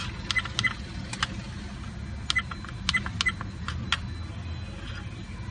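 Buttons on an APEMAN C550 dash camera being pressed, about eight times at irregular intervals while stepping through its settings menu; each press gives a short click with a brief high beep.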